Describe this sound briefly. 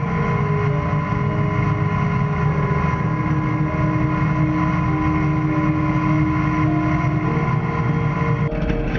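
Combine harvester cutting wheat.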